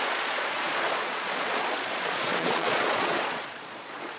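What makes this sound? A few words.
water waves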